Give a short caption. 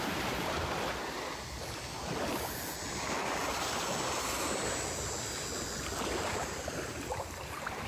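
Calm shallow seawater sloshing and lapping at close range, with wind on the microphone.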